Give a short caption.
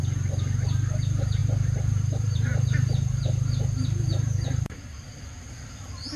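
A flock of young domestic ducks quacking and dabbling at a tray of feed.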